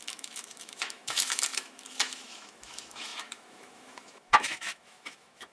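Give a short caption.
Small parts being handled on a workbench: thin plastic packaging crinkling and tearing in irregular bursts.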